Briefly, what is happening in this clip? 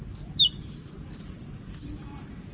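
White-rumped shama singing.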